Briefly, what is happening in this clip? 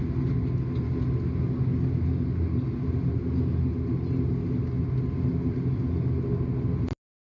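Jet airliner engine and rolling noise heard from inside the cabin: a loud, steady rumble with a steady hum and a faint whine as the plane moves along the runway.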